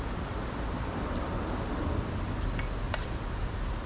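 Steady background noise with a low rumble, broken by a few faint short clicks.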